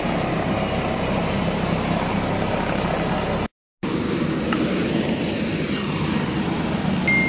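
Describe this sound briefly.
Steady running noise of a helicopter's engine with a thin high whine over it, the helicopter sitting on the road.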